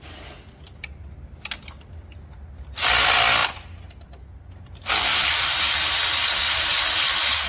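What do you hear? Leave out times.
A power tool undoing the water pump's bolts, running in three loud bursts.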